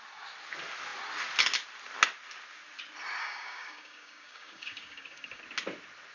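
Plastic treat ball being pushed and rolled over paving stones by a puppy: scraping rolls and several sharp knocks, the loudest about one and a half seconds in and another near the end.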